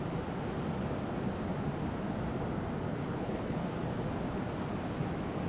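Steady, even rushing of a nearby waterfall.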